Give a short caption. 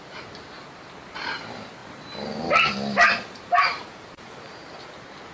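Animal cries in the dark.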